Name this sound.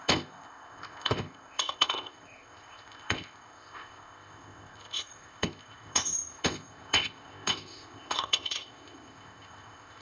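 hatchet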